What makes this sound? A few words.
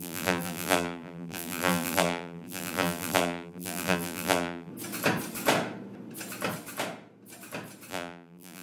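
hammer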